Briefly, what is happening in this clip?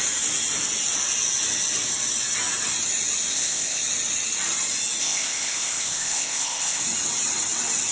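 Handheld laser welder working on stainless steel, a steady hiss with faint spark crackle and a light mechanical clatter from the shop.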